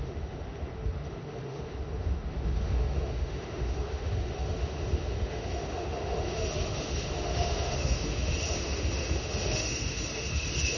Sound effects > Natural elements and explosions
Wind of Humahuaca / Viento en humahuaca
viento en humahuca, haciendo vibrar los cables de una antena de telecomunicacione. grabado en mono con saken cs3 y sounddevices 744 --------------------------------------------------------------------------------------------------------------------------- Wind in Humahuca, vibrating the cables of a telecommunications antenna. Recorded in mono with Saken CS3 and SoundDevices 744
rustle, argentina, nature, storm, wind, viento, puna, humahuaca, field-recording, jujuy, gusts